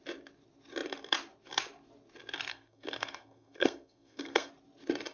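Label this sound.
wafer roll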